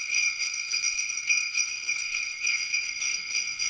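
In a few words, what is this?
sleigh bells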